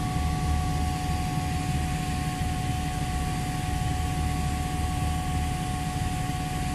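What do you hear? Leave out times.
Cabin drone of a Piper Twin Comanche's two piston engines and propellers on final approach: a steady low throb with two constant high tones over it.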